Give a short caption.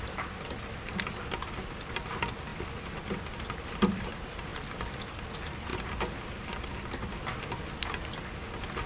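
Soft rain pattering on window glass and an empty bucket: many small, scattered drop ticks, with now and then a deeper drop knocking on the bucket, over a steady low hum of distant city traffic.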